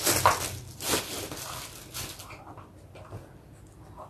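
Clear plastic wrapping crinkling and rustling as it is handled and pulled away, loudest in the first two seconds or so, then dying down to a few faint taps.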